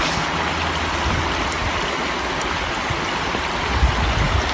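A small rocky creek running, a steady rush of water over stones, with a few low thumps about four seconds in.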